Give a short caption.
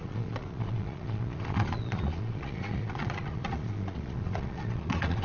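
Small plastic clicks and rattles, scattered and irregular, from wiring connectors and console trim being handled and worked loose inside a car's centre console, over a steady low hum.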